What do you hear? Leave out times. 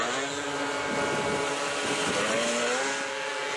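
Several VéloSoleX mopeds' small two-stroke engines buzzing at full throttle as they race past one after another, each engine's pitch rising and falling as it goes by.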